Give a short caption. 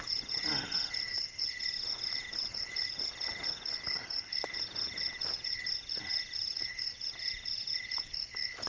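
Night insects chirping in a steady, rapidly pulsing high chorus.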